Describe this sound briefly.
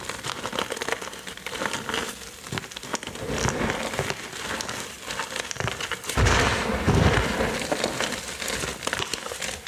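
Hands squeezing and crushing crumbled gym chalk dusted with cornstarch: a steady, dense crunching crackle, with a few louder crunches as handfuls are squeezed.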